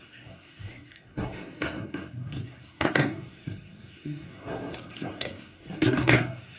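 Cloth and a stiffened belt band being handled and shifted on a sewing machine table: scattered short rustles and light knocks, loudest about three seconds in and again about six seconds in, over a faint low hum.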